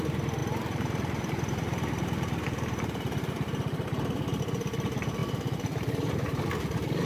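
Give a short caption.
Engine of a Honda Big Red ATV running steadily under the rider as it rolls along, with a fast, even exhaust pulse.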